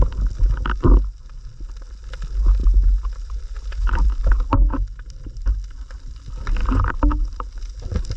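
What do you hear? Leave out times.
Muffled underwater water noise picked up by a submerged camera: a steady low rumble with irregular gurgles and short knocks.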